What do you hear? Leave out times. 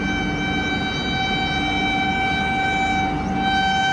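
Passenger coaches rushing past at speed.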